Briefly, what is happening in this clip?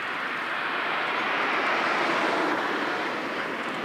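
A car driving past.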